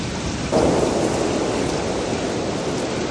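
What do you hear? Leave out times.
Heavy rain falling steadily, with a low rumble beneath it.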